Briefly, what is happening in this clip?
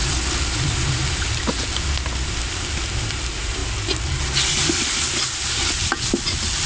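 Green herb paste and leaves frying in hot oil in a metal pot, sizzling steadily while a metal spatula stirs and scrapes against the pan with frequent sharp clicks.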